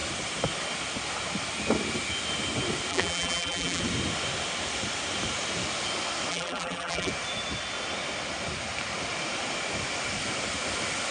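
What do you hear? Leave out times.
Strong gusty wind rushing through large leafy trees in a steady roar.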